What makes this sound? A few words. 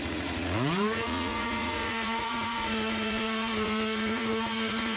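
chainsaw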